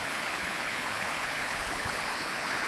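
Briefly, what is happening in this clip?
River water rushing over rocks: a steady, unbroken rush.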